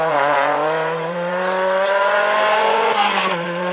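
Peugeot 106 rally car's engine accelerating away from a hairpin, its pitch climbing steadily through one gear, then dropping with an upshift about three seconds in and pulling on in the next gear.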